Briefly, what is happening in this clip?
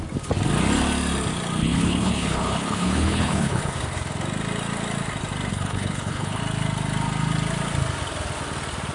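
Bajaj motorcycle engine running, heard from the rider's seat.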